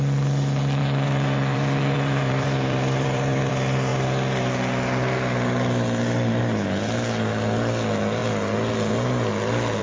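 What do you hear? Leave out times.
Pulling truck's Volvo FH16 diesel engine, stroked to 18 litres, at high revs under full load while dragging the weight sled.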